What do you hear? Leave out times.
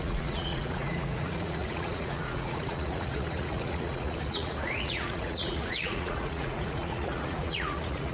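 Water trickling and pouring steadily.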